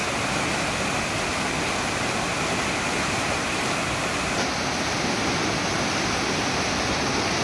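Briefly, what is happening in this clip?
Floodwater rushing and churning over a low wall and around pillars: a loud, steady wash of turbulent water from a river in spate.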